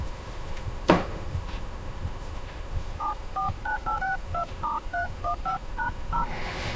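Phone keypad dialing a number: a quick run of about a dozen touch-tone beeps, each two notes at once, after a single sharp click about a second in. A soft rustle follows near the end.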